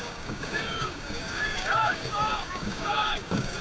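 Dragon boat crew shouting calls over water rushing and splashing along the hull as the boat is paddled hard.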